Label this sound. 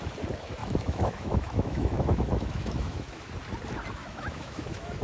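wind and water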